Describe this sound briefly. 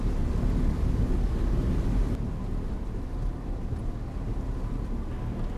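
Toyota Tacoma pickup driving slowly over a rough dirt trail, heard from a camera mounted on the outside of the hood: a steady low rumble of engine and chassis with wind on the microphone.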